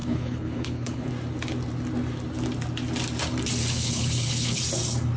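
Kitchen tap running briefly, a hiss from a little under four seconds in to about five seconds, over a steady low hum. Several light clicks and knocks come before it.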